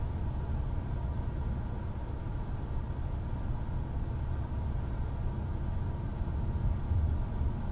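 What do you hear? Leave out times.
City transit bus running steadily at highway speed: a continuous low engine and road rumble with a faint steady whine above it.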